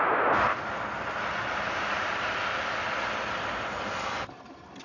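Volkswagen ID.4 electric SUVs driving past on lake ice: a steady rushing noise of tyres and air with no engine note, louder at the start, cutting off suddenly near the end.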